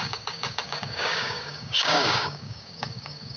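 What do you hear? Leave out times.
Fast, even chirring clicks of night insects run throughout.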